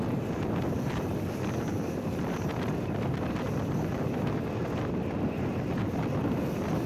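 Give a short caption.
Steady, loud rush of wind buffeting the microphone at the open door of a moving passenger train, mixed with the train's running noise on the rails.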